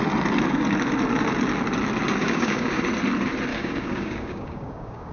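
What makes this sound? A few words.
mop bucket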